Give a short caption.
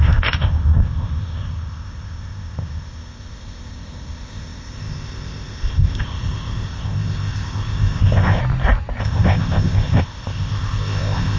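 A 4x4's engine working at low revs up a steep rocky track.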